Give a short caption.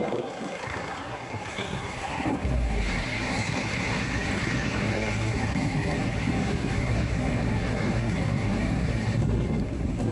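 Car engine and tyres running on a dirt road, heard from inside the cabin.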